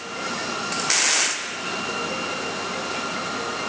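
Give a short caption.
Wire-feed (MIG) welder laying short stitch welds, 'caterpillars', on steel cap-off plates at the frame rail ends.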